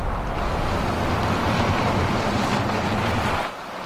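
Rivian R1T electric pickup passing on asphalt: a steady rush of tyre noise and wind with a low rumble. It drops off abruptly about three and a half seconds in to a quieter hiss.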